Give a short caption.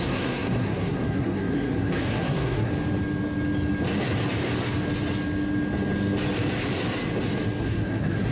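Double-stack intermodal well-cars rolling past at track side: steady wheel-on-rail noise swelling each time a set of wheels goes by. A thin, high, steady whine comes and goes.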